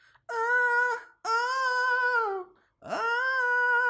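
A high solo singing voice holding three sustained vowel notes of about a second each, each bending down in pitch at its end, with no accompaniment. It is a bright, nasal tone that is immediately called 'very, very, very pharyngeal', placed 'right behind your nose'.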